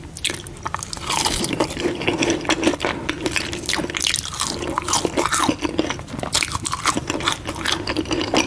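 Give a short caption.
Close-miked ASMR eating: steady chewing and crunching of a burger and thick-cut fries, full of irregular crackly bite and mouth sounds.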